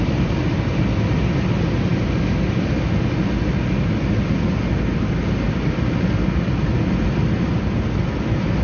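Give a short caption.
Steady low rumble of engine and tyre noise inside a moving car's cabin.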